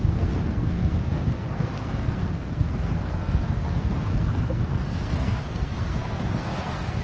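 Wind buffeting the microphone: a steady, low rushing rumble that wavers throughout.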